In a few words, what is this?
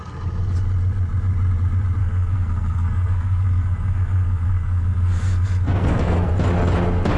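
rumble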